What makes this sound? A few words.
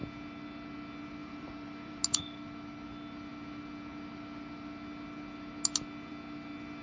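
electrical hum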